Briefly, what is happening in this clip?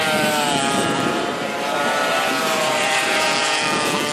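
Several Suzuki AX100 two-stroke single-cylinder race motorcycles revving as they pass. The engine pitch rises and falls repeatedly with throttle and gear changes.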